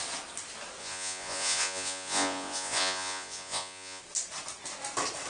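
Cardboard TV box being cut open with a small blade: irregular scraping, rustling and clicking on the carton, with a brief squeak and then a sharp snap about three seconds in.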